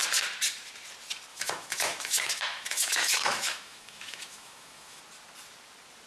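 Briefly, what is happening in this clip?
A tarot deck being shuffled by hand.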